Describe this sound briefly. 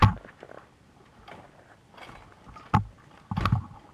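Irregular knocks, scrapes and crunches of loose gravel and rock as an off-road bike and rider move about on a stony hillside.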